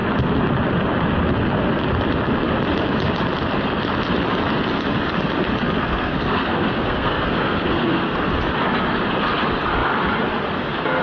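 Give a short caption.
Mountainside demolition blasting.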